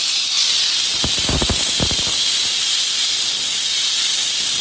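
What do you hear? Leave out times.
Handheld steam cleaner jetting steam through its scraper nozzle onto a stuck sticker on a vinyl tile floor, a loud, steady hiss.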